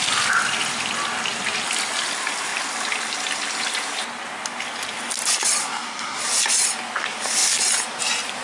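Oil sizzling steadily as coated sole fillets fry in an iron kadai. Midway there are four or five sharp chops, about a second apart, as a cleaver slices a red onion on a wooden chopping block, and then the sizzling resumes.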